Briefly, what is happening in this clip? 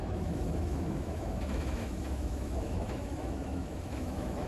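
TTC subway train heard from inside the car as it runs through the tunnel: a steady low rumble of wheels on the rails.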